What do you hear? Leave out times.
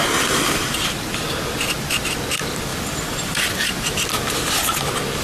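Walther PPQ M1 9mm pistol being handled.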